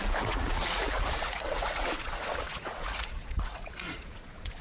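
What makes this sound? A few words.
water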